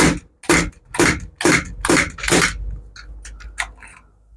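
BB air pistol firing six quick shots at a breeze block, about two a second, followed by a few faint clicks.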